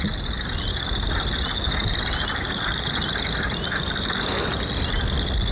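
Chorus of spring peepers: many short, high-pitched rising peeps overlapping over a steady high ringing from the rest of the calling frogs. Wind rumbles on the microphone underneath.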